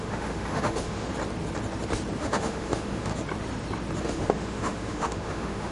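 Pen writing on paper: a run of short, faint scratching strokes of handwriting.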